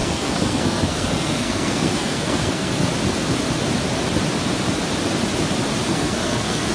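A river in full flood rushing past, a steady, even noise of churning water with no distinct events.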